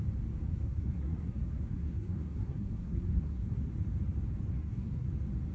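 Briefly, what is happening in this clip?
Steady low rumble of a Boeing 777-300's engines and airflow heard inside the cabin during descent, with a faint steady hum.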